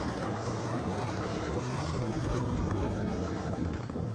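Single-engine propeller airplane's engine running loud and close as it taxis past, a dense, steady roar of engine and propeller.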